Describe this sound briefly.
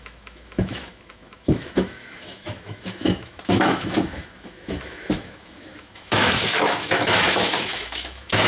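Clattering and knocking of objects being picked up, shifted and set down by hand.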